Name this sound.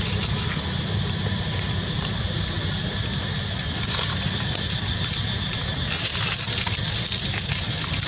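monkey rustling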